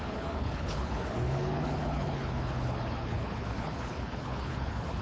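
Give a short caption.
Street traffic rumbling steadily.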